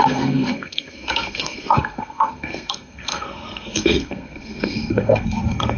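A person chewing food close to the microphone. There are irregular wet mouth clicks and smacks.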